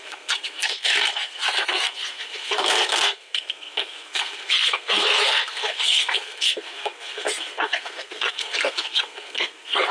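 A cardboard parcel being opened and its packaging handled: irregular crinkling, rustling and scraping, with a louder knock about three seconds in.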